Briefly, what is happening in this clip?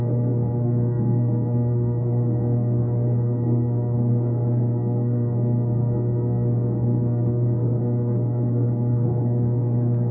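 A steady, unchanging drone of several held tones, deepest and strongest at the bottom, with no beat or rhythm.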